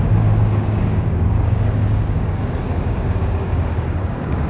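City street traffic noise, dominated by the steady low hum of a bus engine running close by, easing off slightly partway through.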